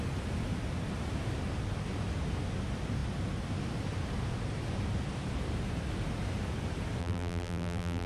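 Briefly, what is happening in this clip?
Waterfall pouring into a plunge pool: a steady, loud rush of falling and churning water.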